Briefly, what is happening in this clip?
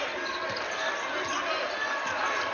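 Basketball game sound in an arena: a ball bouncing on the hardwood floor under scattered voices from players and crowd.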